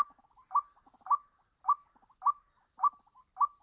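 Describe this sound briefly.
White-breasted waterhen (ruak-ruak) call.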